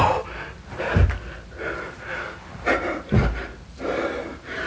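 A person breathing hard and gasping while doing burpees, with a few dull thuds of hands and feet landing on the floor.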